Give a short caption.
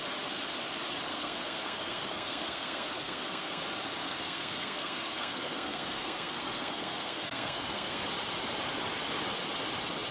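MH-139A Grey Wolf helicopter's twin turboshaft engines and main rotor running on the ground.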